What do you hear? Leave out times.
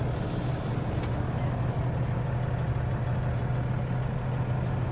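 An engine idling steadily, its speed holding constant throughout.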